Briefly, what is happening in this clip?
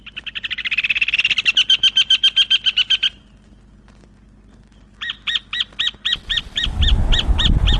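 A bird calling loudly.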